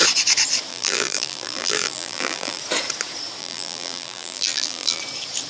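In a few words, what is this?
campfire kindling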